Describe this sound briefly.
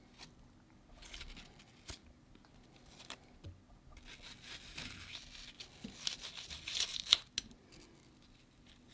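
A soft apple's flesh being scraped and cut out while it is hollowed.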